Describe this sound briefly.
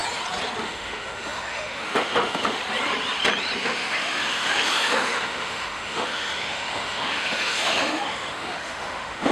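Several 1/10-scale electric 4WD short course RC trucks racing on a dirt track: their motors whine, rising and falling again and again as the trucks accelerate and brake through the corners, with tyre and chassis rattle underneath.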